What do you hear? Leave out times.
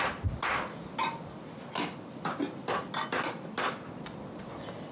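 Irregular knocks and clatter of metal and wood as a wood-burning stove's fire is tended with an iron poker.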